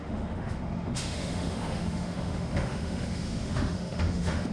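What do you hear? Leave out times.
Volvo 7000A city bus heard from inside the cabin: its Volvo D7C diesel engine and ZF 5HP592 automatic gearbox running steadily as the bus drives, the engine pitch shifting with speed.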